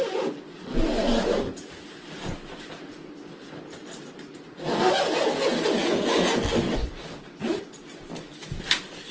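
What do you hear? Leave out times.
Zipper on a fabric box spring cover being pulled closed in two long scraping runs.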